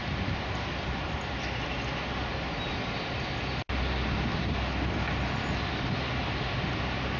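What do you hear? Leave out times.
Steady outdoor background: a low rumble of distant road traffic under an even hiss.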